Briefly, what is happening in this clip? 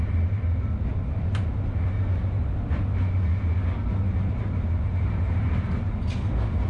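LVS-86K tram running along the track, heard from inside the passenger cabin: a steady low rumble of wheels on rails.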